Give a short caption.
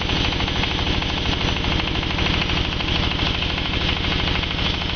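Stainless steel hammer mill with cyclone running under load, driven by a small stationary engine, grinding material fed into its hopper: a loud, steady, rapid mechanical clatter with a rushing hiss from the mill and cyclone.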